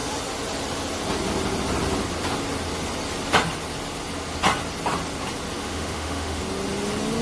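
Knuckle-crane recycling truck's engine running steadily at idle. Three sharp knocks come through it midway, one and then two close together about a second later, and a short rising-then-falling whine sounds near the end.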